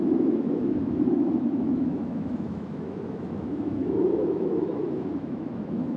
Sound effects > Natural elements and explosions
Gusts on overhead power lines.
lines, line, wire, gale, power, blowing, field-recording, overhead, gusts, howling, gust, wind, storm, windy